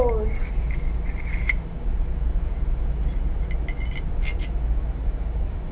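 Gift packaging being handled and shifted by hand: scattered light rustles and small clicks, bunched together in the middle, over a steady low hum.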